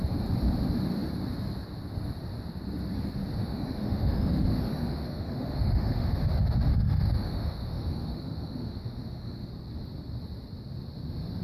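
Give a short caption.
Wind buffeting the microphone outdoors: a low rumble that swells and fades in gusts.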